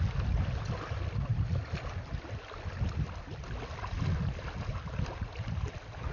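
Wind rumbling on the microphone over small waves lapping at a rocky lakeshore: a steady, unsettled hiss and rumble with no distinct splashes or clicks standing out.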